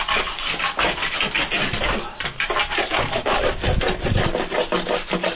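Hand wire brush scrubbing grime off the ribbed steel floor of a Ford Transit van's cargo area, in quick back-and-forth strokes.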